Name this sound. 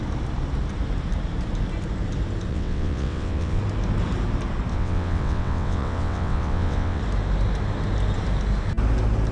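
road traffic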